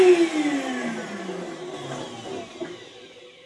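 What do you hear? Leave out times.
ZUBR PU-15-1200 M1 wet/dry shop vacuum's 1200 W motor switched on, its whine rising quickly to a steady high pitch over a rush of air as the hose sucks water up from a bottle.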